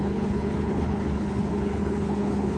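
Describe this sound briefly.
Diesel engine of a Volvo long-reach excavator running steadily under work as the machine lifts and swings its boom while dredging silt.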